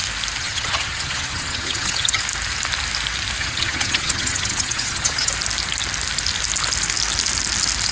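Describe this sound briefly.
Food sizzling in a frying pan.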